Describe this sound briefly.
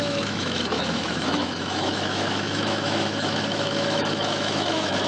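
International Harvester Cub Lo Boy tractor engine running steadily while plowing snow.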